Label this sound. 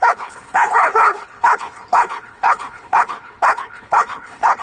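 dog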